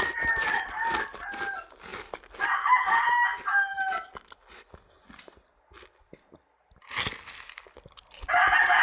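Rooster crowing three times: at the start, about two and a half seconds in and near the end. Each crow is a long held call that falls away at its end. Short crisp crunches of unripe mango being bitten and chewed are heard between the crows.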